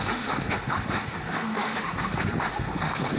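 Water splashing and sloshing as a small animal paddles through shallow water, a run of quick, irregular splashes.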